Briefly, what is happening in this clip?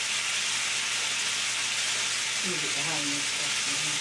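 Floured chicken wings deep-frying in oil in a cast-iron Dutch oven: a steady, dense sizzle of bubbling oil. The oil has got too hot, and the heat has just been cut back to let it cool.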